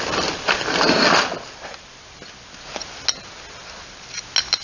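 Handling noise as a worn mower-deck belt pulley is picked up: a rustling scrape for about the first second and a half, then a few light, sharp clicks, most of them near the end.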